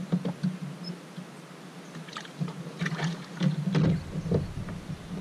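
Knocks and clatter of handling on a bass boat's deck as a largemouth bass goes into the livewell, with one sharp knock about four seconds in as the livewell lid is handled. A low steady hum runs underneath.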